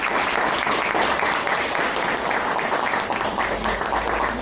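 Audience applauding: many hands clapping in a dense, steady patter that eases a little near the end.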